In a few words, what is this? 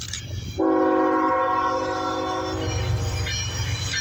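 freight train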